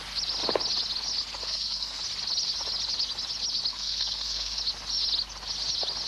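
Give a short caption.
Dense, unbroken high-pitched chattering of a red-billed quelea colony, mostly fledgling chicks calling insistently to beg food from the adults.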